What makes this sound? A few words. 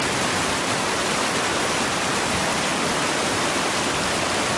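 stream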